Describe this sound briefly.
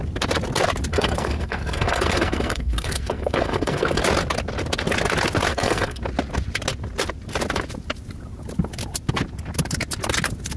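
Irregular small clicks, taps and light scrapes of hands working on parts of a golf cart, over a faint low hum.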